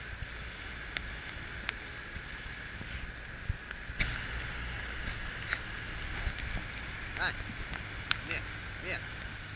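Wind and water rushing past an inflatable coaching boat under way through a choppy sea, with a low steady hum from its outboard motor underneath and scattered sharp slaps of water against the hull.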